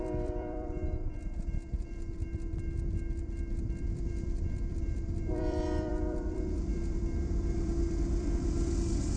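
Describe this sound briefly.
Freight train led by two Union Pacific diesel locomotives sounding its multi-note air horn for a grade crossing.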